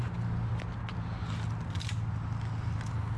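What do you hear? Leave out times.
Dead, dry branches and twigs snapping as they are broken off by hand, a series of short sharp cracks. Under them runs the steady low drone of highway traffic.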